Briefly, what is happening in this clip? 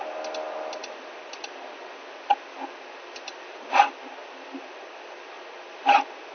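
Computer mouse clicking while a software menu tree is browsed: scattered single clicks and quick pairs, over a faint steady hiss.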